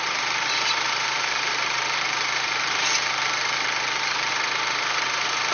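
A steady mechanical whirring run with a low hum underneath, unchanging throughout, with a faint tick about two and a half seconds in.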